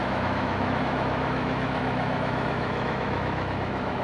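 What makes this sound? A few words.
truck engine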